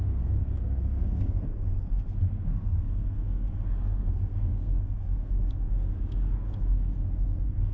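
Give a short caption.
Engine and road noise inside a moving car: a steady low rumble, with the engine note rising and falling a few times as it is driven.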